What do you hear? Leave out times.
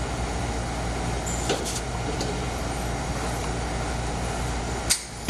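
A steady low hum, with a few light clicks and knocks from hoses and fittings being handled in the engine bay.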